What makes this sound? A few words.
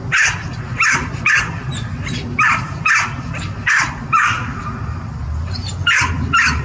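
animal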